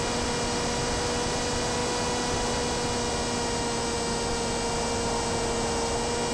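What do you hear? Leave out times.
Electric motor and propeller of an S800 Sky Shadow flying-wing RC plane running at steady throttle, a continuous whine heard close up from the onboard camera, with a steady hiss of rushing air.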